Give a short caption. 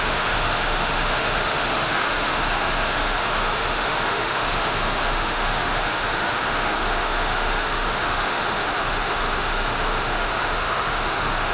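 Kearney & Trecker milling machine running a carbide face mill through cast iron, a steady cutting and machine hum as the cutter feeds across the square's face.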